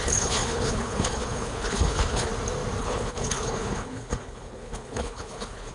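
Many honeybees foraging in a flowering tree, buzzing as a faint, steady hum that fades about four seconds in.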